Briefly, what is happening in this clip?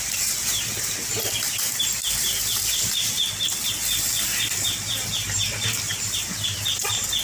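Pigs rooting and snuffling through dry leaf litter, with scattered rustling and crackling. A fast, even, high-pitched chirping trill comes and goes in the background over a steady low hum.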